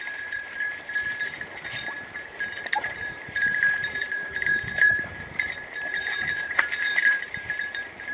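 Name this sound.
hound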